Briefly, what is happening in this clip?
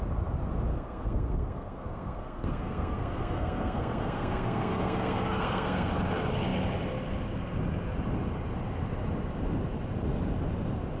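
Wind rumbling on the microphone.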